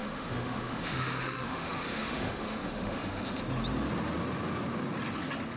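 Automated side-loading garbage truck running, its diesel engine rumbling steadily under mechanical and hydraulic noise as its arm grabs and lifts a wheeled trash cart. There is a brief hiss about a second in.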